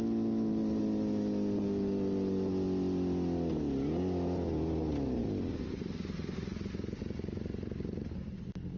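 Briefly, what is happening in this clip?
Motorcycle engine winding down in pitch as the bike slows.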